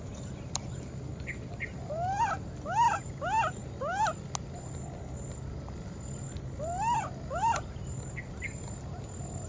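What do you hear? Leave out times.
Baby monkey crying with short calls that rise and fall in pitch.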